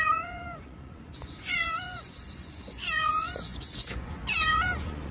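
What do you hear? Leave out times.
A cat meowing faintly.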